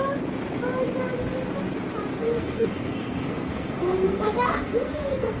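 A child's high voice talking and chattering over a steady background noise, with a quick rising squeal about four and a half seconds in.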